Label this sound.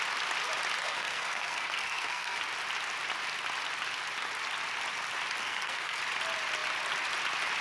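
audience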